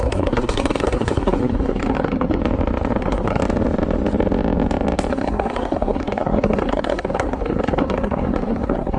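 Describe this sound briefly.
Falcon 9 rocket's nine Merlin first-stage engines heard from miles away.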